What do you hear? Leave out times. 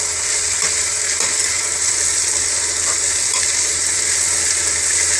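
Chopped vegetables (capsicum, green chilli, beans, carrot and onion) sizzling as they sauté in oil in a metal kadai, stirred with a spatula that scrapes and taps against the pan now and then.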